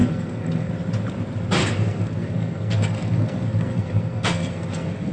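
Steady low engine drone from the docked passenger ship Umsini's machinery, with a few sharp knocks, the clearest about two seconds and four and a half seconds in.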